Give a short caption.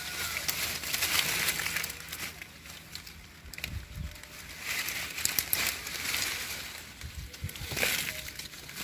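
Star apple tree leaves and twigs rustling and crackling, with dry fallen leaves crunching, in an irregular run of crackles as someone pushes through the branches close to the microphone.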